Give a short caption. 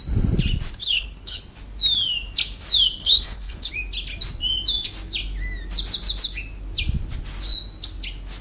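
Songbirds calling continuously: a busy run of quick whistled notes, many sliding down in pitch, mixed with short rapid trills.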